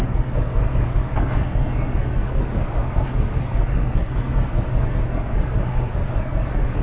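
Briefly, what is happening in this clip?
A steady low rumble throughout.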